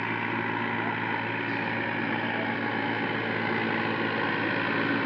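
New Holland four-wheel-drive tractor's diesel engine running steadily under load as it works through deep, flooded paddy mud, growing slightly louder toward the end.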